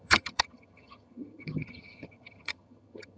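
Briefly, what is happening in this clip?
Handling noise from a handheld camera being moved around: scattered sharp clicks and knocks.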